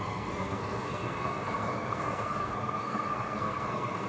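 Propane roofing torch burning steadily, its flame held against icy pavers to melt the ice: a constant loud rushing noise with a low rumble underneath.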